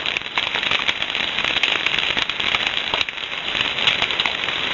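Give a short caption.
Large fire crackling and popping densely and without pause as it burns the wreckage of a crashed helicopter.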